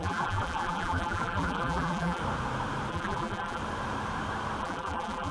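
Emergency vehicle siren warbling rapidly, starting just after the start and cutting off abruptly near the end, over a low vehicle rumble.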